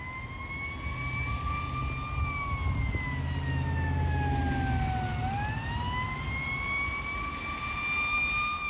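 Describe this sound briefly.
Fire engine siren on a slow wail.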